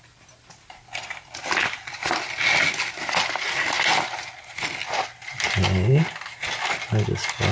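The plastic trimmer head and opened casing of a Ryobi 18V cordless string trimmer being twisted by hand, giving a run of irregular crinkling clicks and crackles. This is an attempt to unwind trimmer-eaten wire from the head at the motor shaft, and the wire stays stuck.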